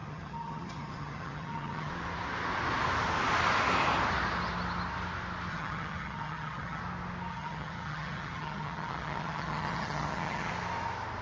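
Level crossing warning signal repeating a short tone about every three-quarters of a second as the crossing closes for a train. A road vehicle passes, loudest about three and a half seconds in, and a second, quieter one passes near the end.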